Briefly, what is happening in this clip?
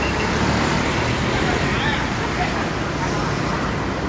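Busy city street: a steady din of road traffic, cars and motorbikes passing.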